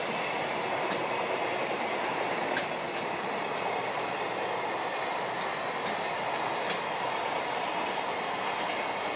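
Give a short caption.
Container freight trains' wagons rolling past on the rails with a steady noise. The first fades as it draws away.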